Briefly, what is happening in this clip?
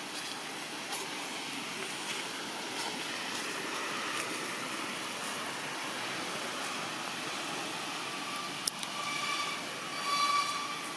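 Steady rushing outdoor background noise with faint scattered clicks.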